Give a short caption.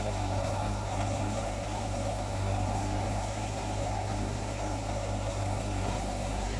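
JCB 3DX Eco backhoe loader's diesel engine running steadily under working load while the backhoe arm digs.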